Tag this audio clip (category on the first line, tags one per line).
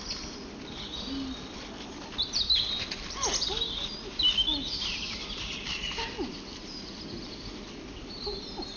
Soundscapes > Nature
artistic-intervention
nature
Dendrophone
field-recording
alice-holt-forest
natural-soundscape
weather-data
soundscape
sound-installation
data-to-sound